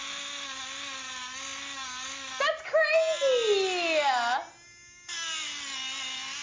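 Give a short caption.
Battery-powered Engrave-It Pro engraving pen buzzing steadily, a sound like a drill, as its tip scratches into the lid of a tin can.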